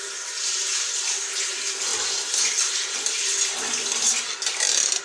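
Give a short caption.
Canned pineapple pieces forked from a metal tin into a plastic blender jar: scattered clicks of the fork against the tin and jar.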